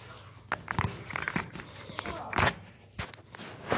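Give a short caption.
Footsteps and irregular knocks and thumps from moving around a small carpeted room.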